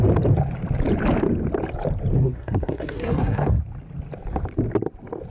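Water splashing and washing over the deck of a sit-on-top kayak, right over a camera mounted low on the deck, in loud, irregular gushes.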